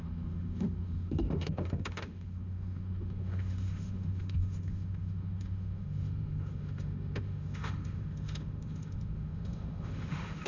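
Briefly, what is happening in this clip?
A boat motor running steadily at idle.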